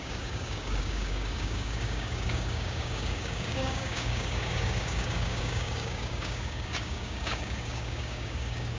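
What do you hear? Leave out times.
Steady low rumble under a hiss of outdoor noise, with a few short clicks.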